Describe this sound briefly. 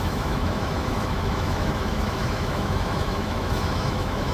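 Heavy diesel engine running steadily.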